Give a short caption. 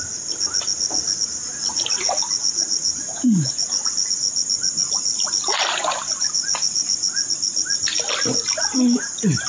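Pond water splashing and sloshing as people wade chest-deep through it.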